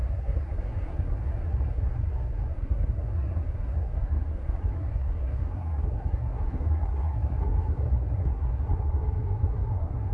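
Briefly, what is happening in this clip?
Jet airliner noise.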